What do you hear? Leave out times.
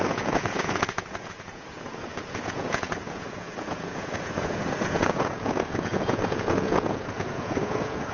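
Heavy wind buffeting on the microphone of a riding scooter, mixed with the rush of traffic and scooter engines.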